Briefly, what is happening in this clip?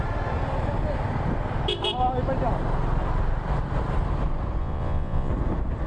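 Riding noise from a moving motorcycle: steady, loud engine and wind rush on the microphone.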